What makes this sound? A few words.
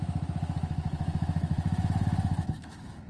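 motorcycle engine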